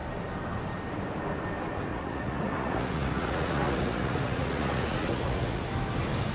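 Street traffic noise: a steady wash of passing cars that slowly grows louder.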